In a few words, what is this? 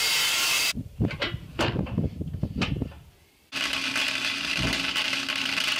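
angle grinder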